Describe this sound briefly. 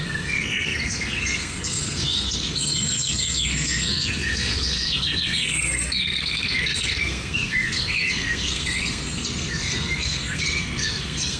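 Many birds chirping and calling at once.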